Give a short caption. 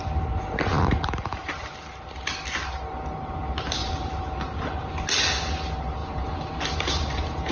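Scissors cutting open a plastic-wrapped packet, with scattered snips and rustling of the wrapper.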